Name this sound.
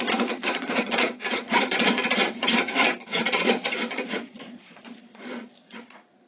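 pouring water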